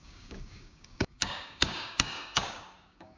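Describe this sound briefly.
Hammer striking a cold chisel set against a steel collar on a stainless steel motor shaft, to knock the collar off.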